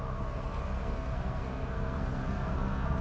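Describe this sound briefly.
A car driving slowly past.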